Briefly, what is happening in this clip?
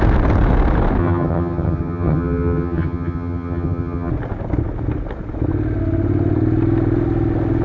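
Honda NC700's 670 cc parallel-twin engine pulling the motorcycle along a gravel track, heard from on board.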